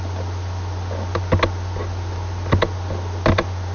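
Computer mouse clicks, three quick pairs about a second apart, over a steady low hum.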